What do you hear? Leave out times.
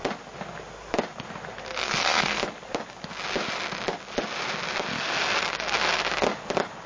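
Fireworks display.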